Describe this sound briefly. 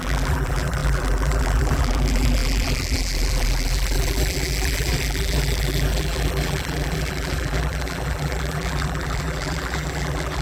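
Road traffic with a heavy vehicle's engine running close by.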